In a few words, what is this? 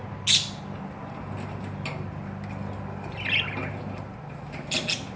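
budgerigar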